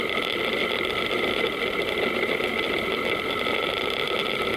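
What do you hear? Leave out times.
Powerboat engine running steadily at idle, a constant mid-pitched hum.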